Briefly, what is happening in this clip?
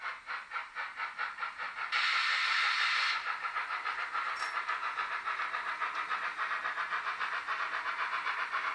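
Sound decoder of a Roco H0 model of a DB class 86 steam locomotive playing steam exhaust chuffs that speed up steadily as the model pulls away.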